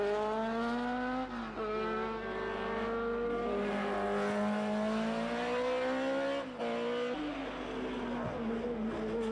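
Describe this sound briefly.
Open-cockpit sports-prototype racing car engines at full throttle up a hill, the pitch climbing through each gear and dropping back at every shift, again and again.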